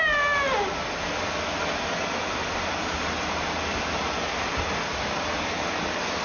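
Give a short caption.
Vacuum cleaner motor running steadily.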